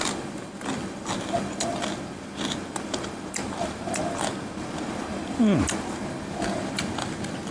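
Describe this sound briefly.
Close-up mouth sounds of a person chewing spicy rice-noodle salad, with many small wet clicks and crunches.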